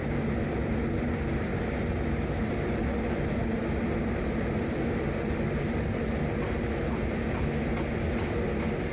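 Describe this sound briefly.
A steady, unchanging low mechanical rumble with a constant hum running through it.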